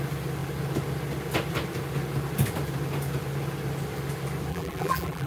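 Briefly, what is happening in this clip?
Steady low machine hum, like grooming-room air conditioning or a generator running, with a few light clicks and knocks as the grooming table is wiped down.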